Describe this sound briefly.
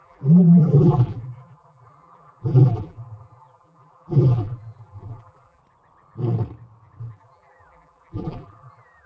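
Male African lion roaring: three long roars, each falling in pitch.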